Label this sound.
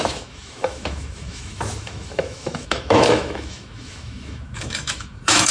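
knocks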